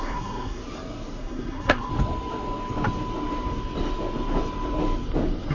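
R142A subway train standing at an underground station platform, its air-conditioning off: a steady low rumble with a few sharp metallic clanks, the strongest about two seconds in, and a steady high electrical tone that stops about five seconds in.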